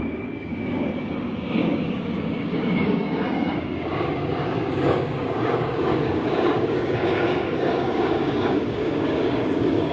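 Steady low engine drone, its pitch sagging slightly near the end.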